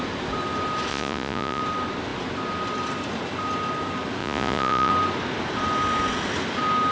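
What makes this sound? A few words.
reversing alarm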